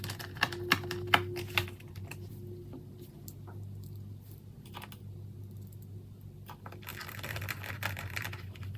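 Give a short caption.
Small screws being driven back into a Lenovo Legion Y700 laptop's plastic bottom cover with a screwdriver. The sound is faint clicking and scraping that comes in four or five short bouts, with quieter pauses between them.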